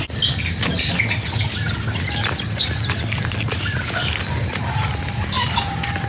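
Birds in a chicken yard giving faint, scattered short chirps and peeps, with an occasional lower call, over a low steady background rumble.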